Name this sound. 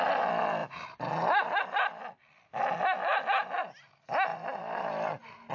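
dog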